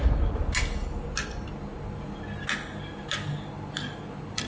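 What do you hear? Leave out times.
Metal spatulas clicking and scraping against a frozen metal ice pan as a layer of rolled ice cream base is spread flat.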